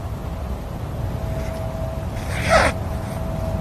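One short, forceful breath out, about half a second long, a little past the middle of a near-silent stretch, with a faint steady hum underneath.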